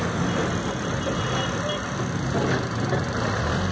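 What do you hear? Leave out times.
Escorts backhoe loader's diesel engine running steadily at work clearing brick rubble, mixed with passing road traffic.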